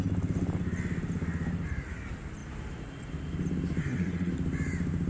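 Crows cawing several times, over a low steady engine-like rumble that fades about one and a half seconds in and comes back near the end.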